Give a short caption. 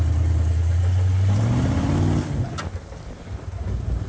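1976 Ford Bronco's V8 running under load through its new exhaust, heard from the cab while driving.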